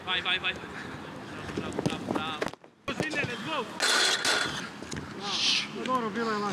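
Laughter and scattered voices on a football training pitch, with a few sharp thuds of a football being struck.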